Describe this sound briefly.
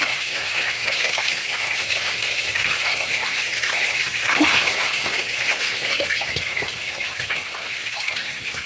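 Koi pond water splashing and trickling steadily as the fish crowd and churn at the surface.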